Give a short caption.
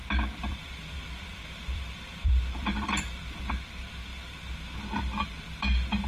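Ceramic bowls knocking and clinking as they are set down on a plate and a wooden worktop, with sliced vegetables being handled.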